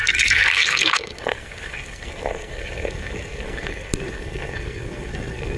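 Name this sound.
water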